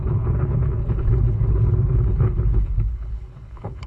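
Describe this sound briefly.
Wind rushing over the microphone and tyre noise of a moving bicycle: a loud, steady low rumble with a faint steady whine.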